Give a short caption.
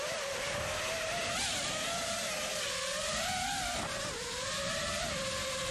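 Brushless motors and props of a 5-inch FPV freestyle quadcopter (Hyperlite 2207.5 2550kv motors, Gemfan 5-inch props) whining, the pitch sliding up and down with the throttle.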